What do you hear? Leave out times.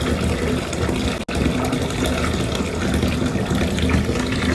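Water running steadily into a bathtub, with a bath bomb foaming in it.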